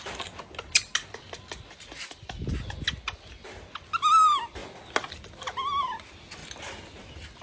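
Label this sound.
monkey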